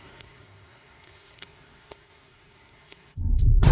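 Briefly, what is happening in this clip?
High voltage from a small potted step-up module arcing across the gap between its two output leads: irregular sharp snaps, about ten in all.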